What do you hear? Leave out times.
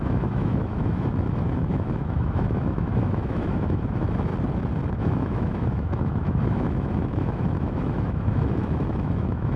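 Loud, steady low rumble of strong wind buffeting the microphone, mixed with the chase vehicle's road noise as it drives.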